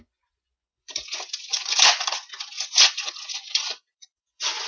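Foil trading-card pack wrapper being torn open and crinkled by hand, a dense crackling rustle with two sharp loud cracks about two and three seconds in, then more crinkling near the end.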